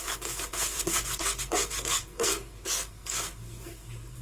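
Shaving brush loaded with thick lather being worked over a stubbled scalp, a run of quick, faint brushing strokes, several a second and unevenly spaced.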